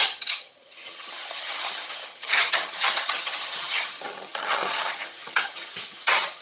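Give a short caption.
Irregular knocks, clicks and clatter of a person handling things and moving about a small garage room, ending with a door being shut.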